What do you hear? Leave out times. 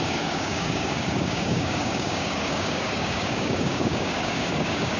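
Waterfall running high after typhoon rain, pouring down a rock face and rushing over boulders at its foot in a steady, loud rush of water.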